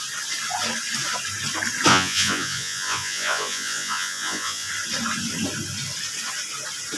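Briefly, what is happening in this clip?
A soaked, soapy blanket being scrubbed by hand and trodden underfoot on a wet concrete floor: irregular sloshing and squelching of wet cloth and water.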